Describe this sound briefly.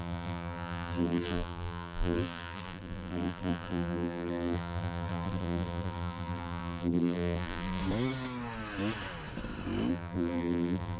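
Onboard sound of a hard-enduro motorcycle engine being revved up and let off again and again, its pitch climbing and dropping with each throttle opening.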